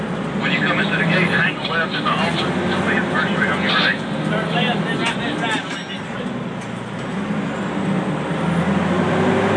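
Fire engine's engine running steadily with road noise, heard from inside the crew cab, with muffled voices over it in the first half.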